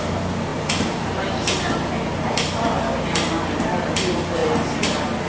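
Footsteps scuffing at a slow walking pace, about one step a second, over indistinct background voices and a steady low hum.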